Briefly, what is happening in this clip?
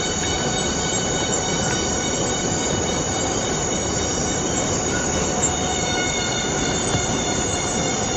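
Bornean rainforest cicadas singing.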